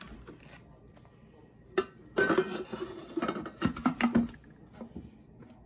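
Plastic lid being put on and closed onto a Thermomix TM6 mixing bowl. There is a sharp click about two seconds in, then a run of clicks and knocks lasting about two seconds.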